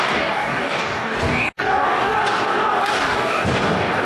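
Ice hockey play along the boards: a sharp bang against the boards right at the start and a heavier low thud near the end, over the noise of the rink.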